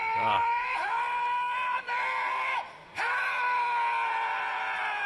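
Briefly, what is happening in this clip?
A man's long, held Kamehameha battle yell shouted through a megaphone.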